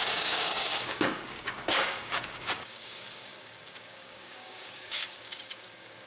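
Aerosol brake cleaner sprayed onto a rag in a single hiss of about a second, followed by a few short, faint rubs as the rag wipes the flywheel's friction surface.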